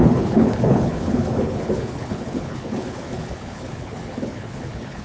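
Audience applause, loud at first and fading steadily away.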